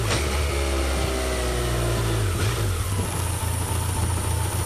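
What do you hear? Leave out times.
BMW K1100LT's inline-four engine running.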